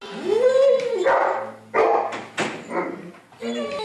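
German Shepherd dog vocalising: a long call rising and falling in pitch, then three sharp barks with room echo, about a second in, at two seconds and just past two and a half seconds.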